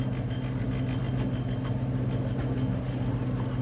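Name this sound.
engine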